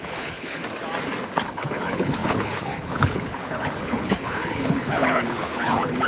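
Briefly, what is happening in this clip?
Indistinct talk from the sailboat's crew over a steady rush of water and wind. A few sharp clicks cut through.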